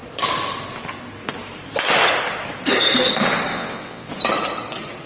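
Badminton rally on a wooden court: several sharp racket strikes on the shuttlecock, with thudding footsteps and short squeaks of shoes on the floor, echoing in the hall.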